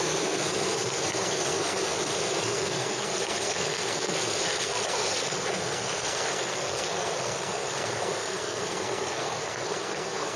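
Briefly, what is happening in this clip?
River water rushing through rapids around an open canoe.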